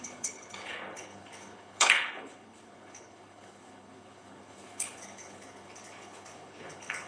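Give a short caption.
Carom billiard balls clicking against each other and the cue tip striking the cue ball.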